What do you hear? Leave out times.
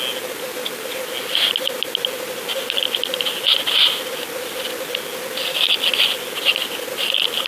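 Bursts of quick, light rattling and scratching from hands working a salmon and the hook free in a landing net, over a faint steady hum.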